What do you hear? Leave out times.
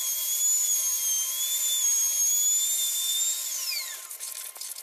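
Router with a flattening bit cutting across an end-grain cutting board on a sled: a high whine that wavers in pitch as the bit cuts under load.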